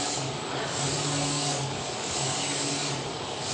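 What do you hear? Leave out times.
Large-format flex banner inkjet printer running, its print-head carriage shuttling back and forth across the media.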